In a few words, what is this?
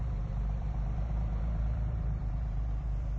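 diesel engine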